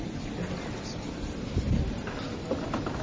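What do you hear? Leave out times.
Outdoor crowd ambience of pilgrims walking across an open courtyard, with faint indistinct voices.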